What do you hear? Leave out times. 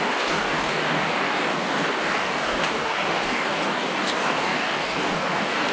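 Steady rush of a shallow mountain stream running over rocks, with light rain falling and a few faint drop ticks.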